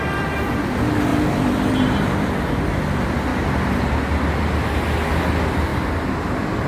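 Steady city street traffic noise: road vehicles running, with a low engine hum.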